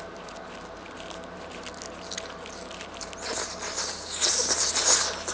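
Biting into and chewing a chicken tortilla wrap close to the microphone: a couple of seconds of crackly, wet mouth and tortilla sounds in the second half, over a steady low hum.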